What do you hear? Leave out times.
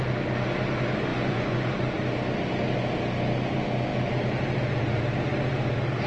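Engine of the Honda-swapped Polaris RZR side-by-side, heard from on board while it drives a dirt trail.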